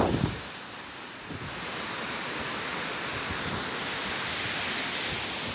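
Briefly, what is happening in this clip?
Waterfall's steady, even rush of falling water.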